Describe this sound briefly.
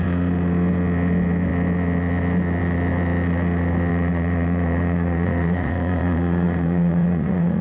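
Pressure-washer spray through a turbo (rotating) nozzle hitting terracotta roof tiles: a loud, steady buzzing hum over hissing water.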